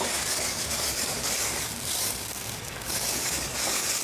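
Skewered lamb offal and meat sizzling and crackling over hot charcoal in a mangal, a dense hiss full of small pops that starts suddenly.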